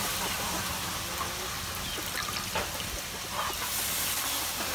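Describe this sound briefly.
Fresh miki egg noodles frying in a wok over a wood fire, with a steady sizzling hiss of steam.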